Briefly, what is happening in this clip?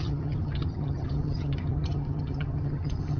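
Someone chewing a mouthful of crunchy spicy tuna sushi roll, with faint small mouth clicks, over a low steady hum inside a car.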